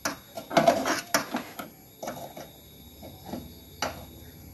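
Irregular light clicks, taps and scraping from hands picking dead insect debris out of an opened rice cooker's base housing. The sounds are busiest in the first couple of seconds, then sparser, with one sharp click near the end.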